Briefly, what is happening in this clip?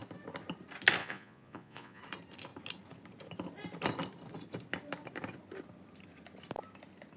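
Metal parts of a two-horsepower air compressor's pump clinking and knocking as its pistons, connecting rods and crankshaft are fitted into the crankcase and handled on a steel bench.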